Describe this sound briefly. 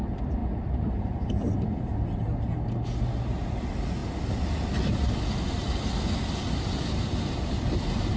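Car running, heard from inside the cabin: a steady low engine and road rumble.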